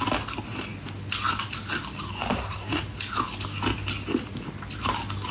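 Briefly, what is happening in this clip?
Biting and chewing of crumbly, snow-like packed ice: a dense, irregular run of crunches and crackles as the ice is bitten off and ground between the teeth.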